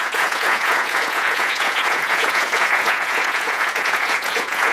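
Audience applauding at the end of a speech: a dense, steady round of hand clapping.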